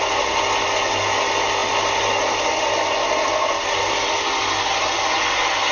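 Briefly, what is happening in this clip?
Mini lathe running with its chuck spinning while turning an aluminium workpiece: a steady motor hum with a constant tone and a wide hiss.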